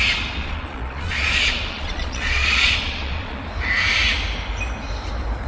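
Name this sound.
bird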